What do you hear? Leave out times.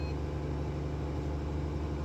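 Onboard a Transbus Trident double-decker bus under way, its diesel engine running under load. The engine note steps up and down through the gears.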